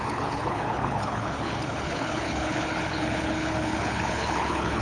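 Motor vehicle engine noise running steadily, a low engine hum under even road and traffic noise.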